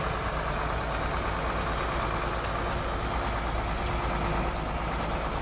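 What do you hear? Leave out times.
International DT466 7.6 L inline-six turbo diesel of a dump truck running steadily, heard across several cut-together shots.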